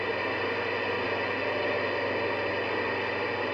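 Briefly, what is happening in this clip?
CB radio receiver hissing with static between transmissions.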